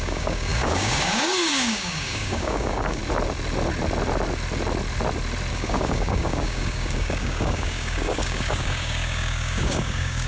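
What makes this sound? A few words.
motorcycle engine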